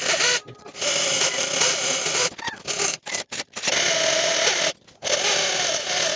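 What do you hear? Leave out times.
Electric drill boring through a tempered steel blade, the bit squealing with a wavering pitch in stop-start runs.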